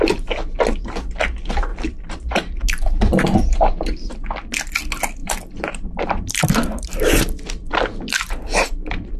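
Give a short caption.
Close-miked eating sounds: crunchy bites and chewing of crispy fried chicken and saucy rice cakes. A continuous run of crackles, with several louder crunchy stretches spread through.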